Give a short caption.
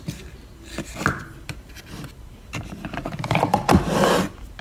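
Small plastic craft-kit case and its cardboard and foil packaging being handled: irregular clicks and taps of plastic parts and crinkling, tearing rustles of paper.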